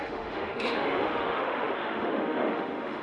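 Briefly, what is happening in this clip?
Sea surf washing in swells that rise and fall.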